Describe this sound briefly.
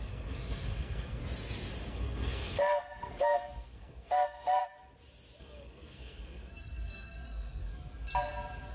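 1907 Baldwin steam locomotive running with a steady chuffing hiss.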